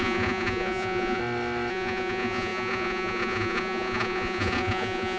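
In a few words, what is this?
lathe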